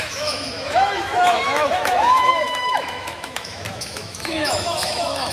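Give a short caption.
Live basketball game in a gym: a basketball bouncing on the hardwood floor and players' feet on the court, with voices calling out. The sound echoes in the large hall.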